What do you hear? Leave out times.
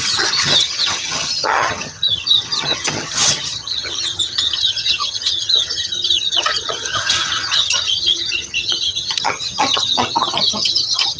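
Aseel chickens clucking.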